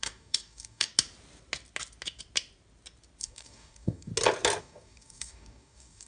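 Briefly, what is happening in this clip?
Small knife cutting and scraping the skin and tendons away from the bone ends of raw chicken drumsticks, a fast run of sharp clicks and tearing snips, as the drumsticks are trimmed into lollipops.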